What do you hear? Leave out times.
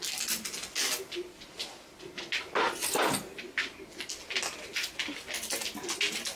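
Plastic battery packaging being pried and torn open by hand: scattered crackles and clicks.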